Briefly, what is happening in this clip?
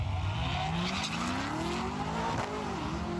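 A car accelerating hard at full throttle on a drag-strip run. The engine revs climb.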